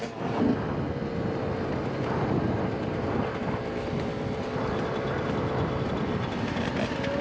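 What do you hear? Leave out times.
Yamaha YZ125 single-cylinder two-stroke dirt bike engine running at a fairly steady pitch.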